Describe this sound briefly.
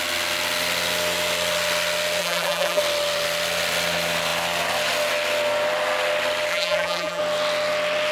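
Paramotor engines running with a steady drone, their pitch shifting a little now and then.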